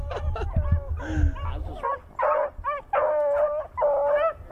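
A pack of beagles baying on a rabbit's track, several voices overlapping. Short, choppy cries give way about two seconds in to long, drawn-out bawls.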